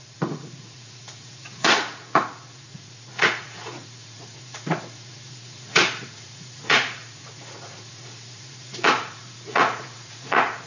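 Chef's knife slicing a squash into rounds, each cut ending in a sharp tap of the blade on the cutting board: about ten taps at an uneven, unhurried pace.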